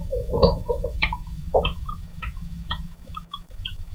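Close-up eating sounds: a person chewing, with a run of short mouth clicks and smacks, two or three a second, over a low steady hum.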